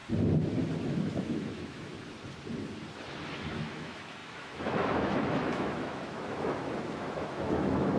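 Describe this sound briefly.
Thunder rumbling almost without pause.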